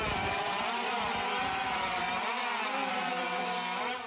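Several hot saws, heavily modified racing chainsaws, running flat out as they cut through logs at once, their pitch wavering as the chains bite into the wood. The sound falls away sharply near the end as the cuts finish.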